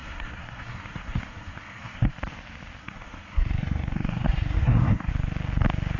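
Surface noise of an old film's optical soundtrack running out past the end of the film: a low hiss with scattered clicks and pops from dust and scratches, the sharpest a little over one and a half seconds in. About three seconds in, a steady low buzz starts and carries on under further pops.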